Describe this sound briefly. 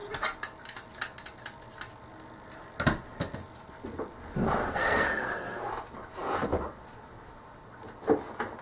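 Small hard items clinking and clattering as they are handled and set down on a workbench, in irregular clusters of sharp taps and rattles.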